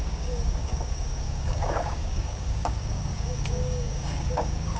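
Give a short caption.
Open-air boat ambience.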